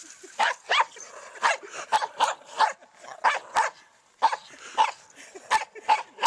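A dog barking over and over in play, about a dozen short, sharp, fairly high barks in quick succession.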